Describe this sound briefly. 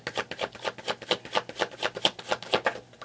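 A deck of tarot cards being shuffled by hand.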